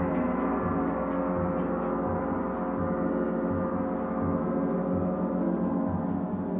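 Gongs ringing in a sustained, shimmering wash of overlapping tones. Soft low beats pulse underneath about once or twice a second.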